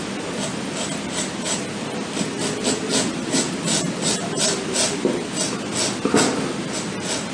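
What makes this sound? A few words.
straight razor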